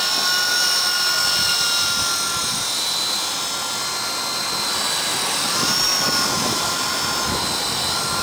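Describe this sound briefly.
GAUI Hurricane 200 electric RC helicopter in flight: a steady motor and rotor whine that bends gently up and down in pitch as it manoeuvres.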